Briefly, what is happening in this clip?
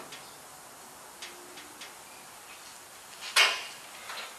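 Light clicks and knocks of tools and metal parts being handled.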